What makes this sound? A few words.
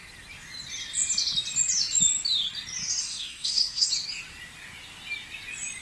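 songbird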